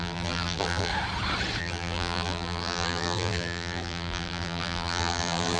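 1/8-scale electric RC buggies racing on a dirt track, their electric motors whining up and down in pitch with the throttle. A sharp knock comes just under a second in.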